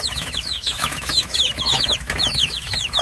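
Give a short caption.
A brood of young chicks peeping in a continuous chorus of high, quick cheeps, with a few lower clucks from the mother hen, a Korean native chicken, here and there.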